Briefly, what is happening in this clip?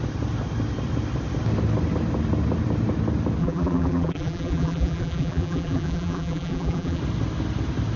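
Steady drone of an aircraft's engines heard from inside the cabin in flight: a low hum with a faint steady whine above it.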